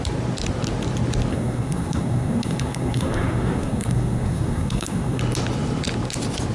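Lock pick raking and lifting pins inside a brass Lince 50mm padlock, heard as faint, irregular metallic clicks under tension from a tension wrench. The lock is not opening.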